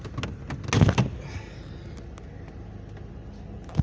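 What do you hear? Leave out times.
Plastic dashboard trim on a Range Rover L322 being worked loose and pulled out by hand: scattered clicks and knocks of clips and panel edges.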